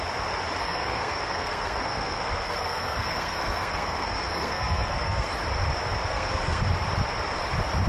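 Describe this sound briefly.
Steady outdoor ambience.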